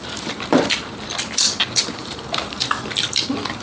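Cutlery clicking and tapping against a plate at irregular moments, four or so short sharp clicks.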